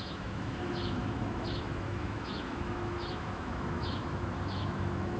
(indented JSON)
{
  "title": "Wusterhausener Str., Eichwalde, Deutschland - Sankt Antonius",
  "date": "2019-04-07 18:00:00",
  "description": "Katholische Kirche Sankt Antonius, Geläut 18:00 Uhr\nZoom H4n",
  "latitude": "52.37",
  "longitude": "13.62",
  "altitude": "37",
  "timezone": "Europe/Berlin"
}